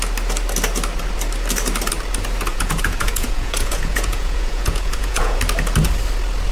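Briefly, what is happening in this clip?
Computer keyboard typing: a quiet, irregular run of key clicks.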